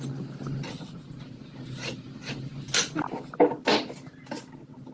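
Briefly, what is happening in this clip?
Scattered clicks, taps and knocks of a steel ruler, square and pencil handled against pine boards on a wooden workbench.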